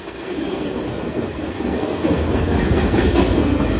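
Freight cars of a long freight train rolling past at close range, steel wheels running over the rails with a steady rumble that grows louder about two seconds in.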